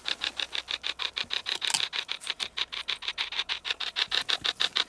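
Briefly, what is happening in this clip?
Hack shack spirit box, a hacked radio, sweeping continuously through the stations.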